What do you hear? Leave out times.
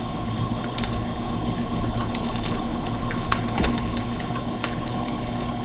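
USI CSL 2700 roll laminator's drive motor running forward with a steady hum while the rollers feed the film through, with faint light ticks of paper and film.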